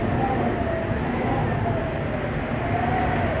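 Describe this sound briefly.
Aerial cable car gondola in motion, heard from inside the cabin: a steady rumble and hiss.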